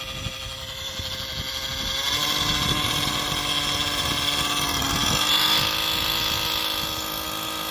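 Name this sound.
RC helicopter engine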